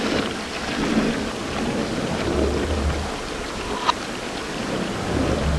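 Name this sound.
sizzling sauce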